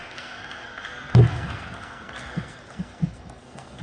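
A loud thud about one and a half seconds in as the serve is played, then a table tennis rally: the ball knocking off the table and the bats in a quick run of hits, two or three a second.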